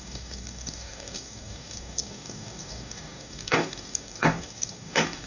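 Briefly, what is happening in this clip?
Float bake dough frying in shallow oil with a low, steady sizzle.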